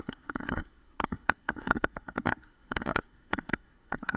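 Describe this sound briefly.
Handling noise on a hand-held camera's microphone.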